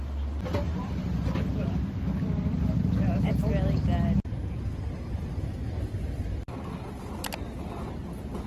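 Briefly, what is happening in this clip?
Outdoor ambient sound: a steady low rumble with people's voices talking faintly in the background, changing abruptly at the cuts between short clips.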